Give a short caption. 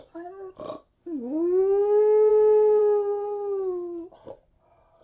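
A single canine howling.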